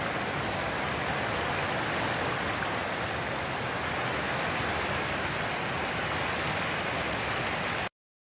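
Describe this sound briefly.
Rushing water of a mountain stream and cascade, a steady rush.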